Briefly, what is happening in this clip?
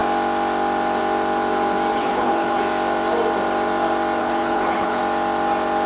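Steady drone of a running machine, holding one even pitch with no change in speed.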